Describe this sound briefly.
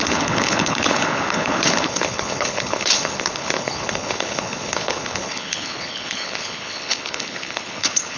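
Open wood fire of branches crackling, with many sharp pops and snaps at irregular intervals.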